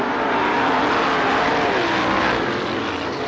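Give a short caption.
Winged sprint cars racing, their V8 engines running hard, several at once, the pitch rising and falling without a break as the cars throttle through the turns and pass by.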